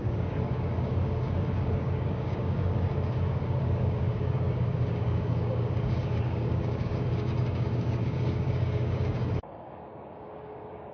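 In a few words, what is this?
truck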